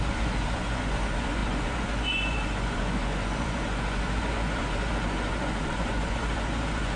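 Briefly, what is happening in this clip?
Steady low rumble and hiss of background noise.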